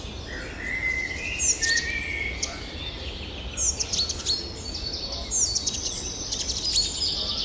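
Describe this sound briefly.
Wild songbirds singing and chirping in repeated bursts of short notes and trills, over a faint steady background hum of the outdoors.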